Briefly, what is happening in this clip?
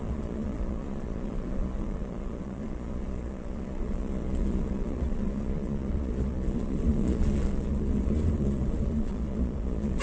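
A coach's engine and road noise drone steadily inside the cabin while under way.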